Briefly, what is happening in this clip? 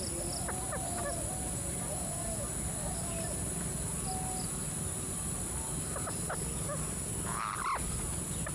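Rose-ringed parakeets at a tree-hole nest: mostly quiet, with faint wavering calls in the background and a few light taps.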